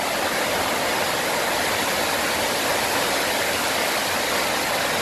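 FlowRider wave simulator: a thin sheet of water pumped at speed up the padded slope, making a steady, unbroken rush.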